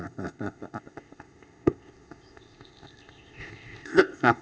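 Stifled laughter in short, evenly spaced breathy pulses, a single sharp click about two seconds in, then louder open laughing near the end.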